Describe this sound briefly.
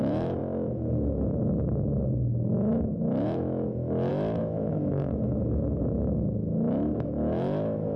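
Ford Mustang 5.0-litre V8 revved repeatedly through a true dual cat-back exhaust. There are about a dozen quick rises and falls in pitch, and the higher revs climb past 6,000 rpm.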